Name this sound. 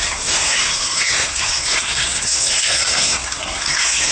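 running water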